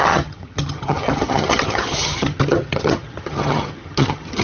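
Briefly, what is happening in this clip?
Plastic shrink wrap on sealed trading card boxes crinkling and tearing as it is handled and pulled off, with irregular rustles and a few light knocks of the cardboard boxes on the table.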